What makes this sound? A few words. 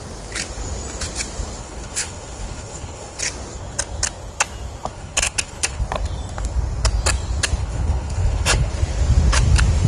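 knife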